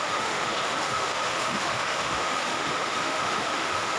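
Steady rain falling, an even hiss with no breaks, with a thin steady high tone running through it.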